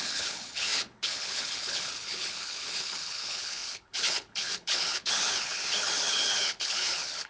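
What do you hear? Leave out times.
Cordless drill spinning a socket on an extension to back out bolts from the compressor housing: a few short trigger blips.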